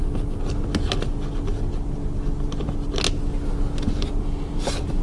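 Small scattered clicks and scrapes of a screwdriver backing a screw out of a plastic rear parcel-shelf trim panel, with the panel being handled, over a steady low hum.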